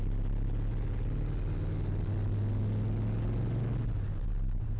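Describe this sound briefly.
1957 Chevy gasser's engine heard loud from inside the car while driving.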